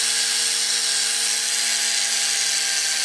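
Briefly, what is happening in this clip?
Bosch angle grinder running steadily with a polishing pad, buffing a steel scissor blade.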